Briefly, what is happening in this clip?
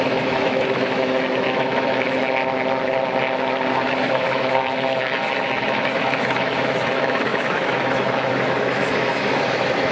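Royal Navy Sea King search and rescue helicopter hovering low over the water. Its rotor and twin turbines run with a loud, steady sound and several held tones that do not change in pitch.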